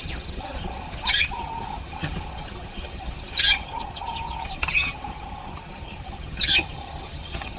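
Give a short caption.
Wild birds chirping in short, high calls, repeated many times, over a mid-pitched call that pulses on and off and a steady low hum.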